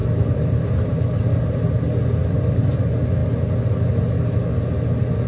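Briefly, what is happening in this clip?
Steady low mechanical hum that does not change throughout.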